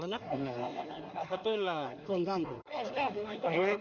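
Men talking, with several voices overlapping in busy chatter.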